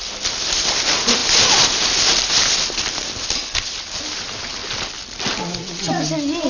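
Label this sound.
plastic bag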